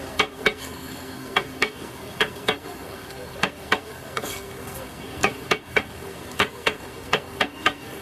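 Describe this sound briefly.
Chicken pieces frying in oil on a large flat tawa griddle, sizzling steadily.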